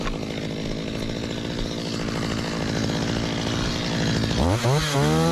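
Stihl chainsaw running at low speed, then revved hard about four and a half seconds in as it starts cutting into a coconut palm trunk. Its pitch rises and dips as the chain bites into the wood.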